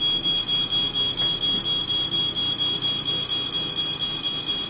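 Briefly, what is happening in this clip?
Ground-floor smoke alarm sounding a steady, high-pitched tone, set off by smoke from a fire building up at the ceiling.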